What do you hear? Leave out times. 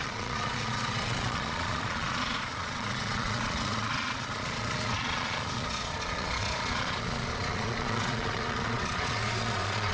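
A power tool running under load in long stretches.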